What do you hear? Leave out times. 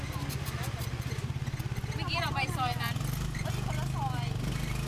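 Motor scooter engine running steadily as it pulls a loaded passenger sidecar.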